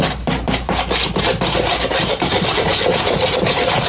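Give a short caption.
Putty knife scraping and stirring wall filler mixed with water in a plastic mortar tub.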